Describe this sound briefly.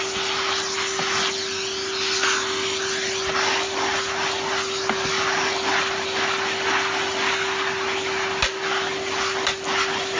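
A vacuum cleaner switched on.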